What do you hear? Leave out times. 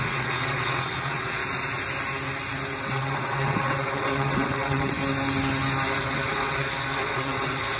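Kärcher HDS 13/20 diesel-heated hot-water pressure washer running, its 200-bar jet spraying steadily onto a wooden board. A constant hiss of spray sits over the machine's steady hum.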